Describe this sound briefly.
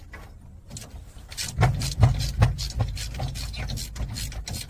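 Hand ratchet clicking and metal clinking and scraping as rear differential cover bolts are loosened, in irregular runs of sharp ticks.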